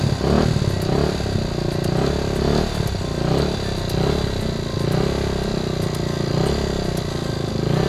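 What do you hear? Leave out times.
Freshly rebuilt Honda Super Cub C102 engine, a small four-stroke single, running steadily with its speed wavering slightly.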